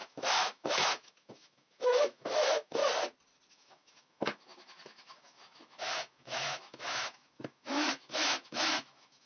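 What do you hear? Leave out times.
Hand sanding: a wooden piece rubbed back and forth on a sheet of sandpaper laid flat on a bench. First four long spells of continuous sanding.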